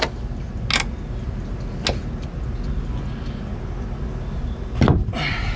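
Hand screwdriver working at a seat-pedestal base-plate screw that is stuck fast in 5200 marine sealant: a few light clicks of the tool, then one sharp knock about four and a half seconds in.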